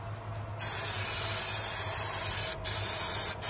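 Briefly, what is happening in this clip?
Aerosol spray adhesive hissing from its can in long sprays, broken by a handful of short pauses.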